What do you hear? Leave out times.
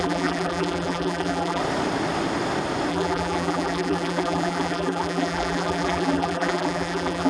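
Kerosene pressure stove (Primus-type burner) burning steadily: a continuous, even rushing roar of the flame that holds one level throughout.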